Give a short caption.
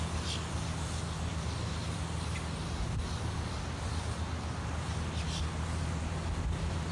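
Outdoor ambience: a steady low mechanical hum, with scattered short high-pitched chirps coming and going over it.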